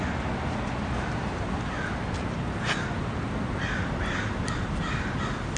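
Birds calling outdoors, a run of short calls repeating every half second or so and coming closer together in the second half, over steady background noise. A single sharp click about two and a half seconds in.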